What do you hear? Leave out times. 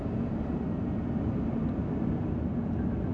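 Steady cabin noise in an Airbus A380 seated over the wing: the Rolls-Royce Trent 900 turbofans and airflow past the fuselage, a constant loud rush with a strong low drone underneath.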